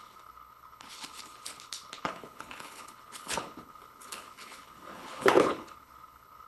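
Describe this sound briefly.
Paper warning tags sewn to a heating pad crinkling as the pad is handled, with its soft fabric rustling: a run of short irregular crackles.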